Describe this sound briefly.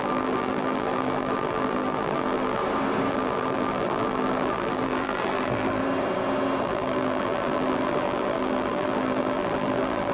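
A 1984 Niigata HN50A CNC horizontal machining center running under power as its spindle head traverses up and down the column.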